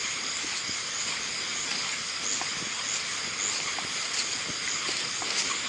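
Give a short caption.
Night chorus of frogs and insects. Steady insect trilling runs throughout.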